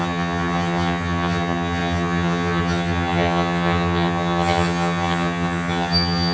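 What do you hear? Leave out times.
Petrol engine of a 7.25-inch gauge miniature Victorian Railways T Class locomotive running steadily as it hauls the ride, with wheels rolling on the rails.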